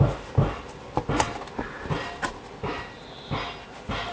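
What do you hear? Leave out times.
Fingers rubbing and picking at the edge of a cardboard board-book page that is slightly stuck to the next one, working it loose.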